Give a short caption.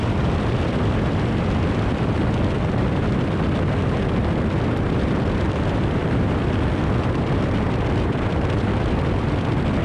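Aeroprakt A22 LS light sport aircraft's engine and propeller running at takeoff power, mixed with wind rush over the camera, as the plane rolls down the runway and climbs out.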